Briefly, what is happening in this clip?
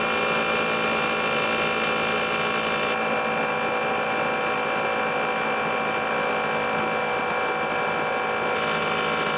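ASUS X543UA laptop's cooling fan running hard, a steady rushing noise with a whine of several steady tones, jet-engine-like.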